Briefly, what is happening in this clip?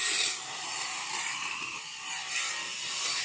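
Cordless hedge trimmer used as tea-pruning shears, powered from a backpack battery, running as its reciprocating blades cut through tea bush shoots. The cutting noise is steady and swells and dips as the blade moves through the foliage.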